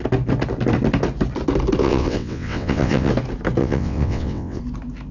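Fingers tapping and scratching quickly on cardboard toy boxes and their clear plastic windows, a dense patter of small clicks that thins out and fades about four to five seconds in, with one last click near the end.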